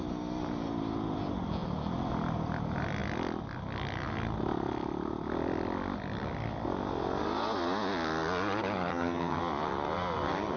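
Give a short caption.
Motocross dirt bike engine, heard close up from a camera mounted on the bike, revving up and falling off again and again as it is ridden hard around a dirt track.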